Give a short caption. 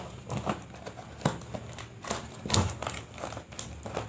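Taped cardboard-and-paper parcel wrapping being cut with scissors and pulled open by hand: irregular crinkling and rustling, broken by short sharp snips and scrapes.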